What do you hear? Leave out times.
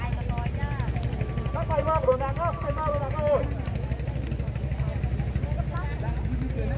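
Low, steady wind rumble on the microphone, with the scattered voices of a crowd talking around it.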